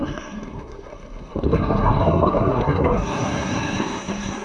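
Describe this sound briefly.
Scuba diver breathing through a regulator underwater.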